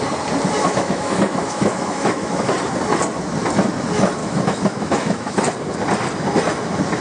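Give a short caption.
Electric multiple-unit passenger train passing close by and pulling away, its wheels clattering over the track in an irregular run of clicks.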